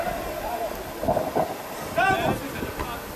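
Voices shouting across an open football pitch during play, with the loudest call about one and a half seconds in.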